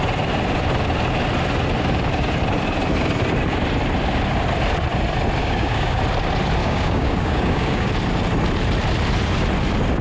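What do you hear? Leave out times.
Onboard sound of a Sodi rental kart on track: its engine running hard, the pitch shifting as the kart speeds up and slows through corners, under heavy wind rush on the microphone.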